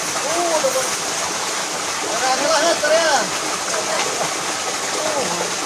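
High-pitched voices calling out in short bursts a few times, over a steady rushing hiss.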